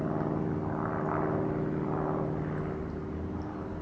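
Cello chord starting suddenly and ringing on as several steady notes at once, slowly fading.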